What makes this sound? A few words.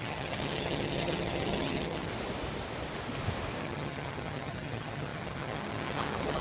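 surf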